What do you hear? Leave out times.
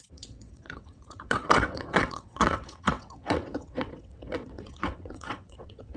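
Dry chalk dipped in clay paste being bitten and chewed.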